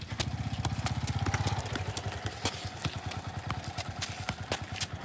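A motorbike engine passing close, its low rapid pulsing loudest about a half to one and a half seconds in and then fading. Over it come the sharp taps of a football being kicked up again and again and footsteps on the road.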